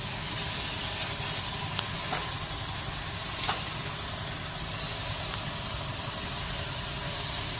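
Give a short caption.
Gravity-feed paint spray gun hissing steadily as compressed air atomises paint onto a car panel, over a low rumble, with a few short sharp clicks.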